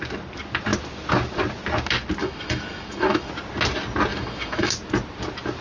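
Irregular light taps and scrapes of a stirring stick mixing two-part epoxy resin in a small tray.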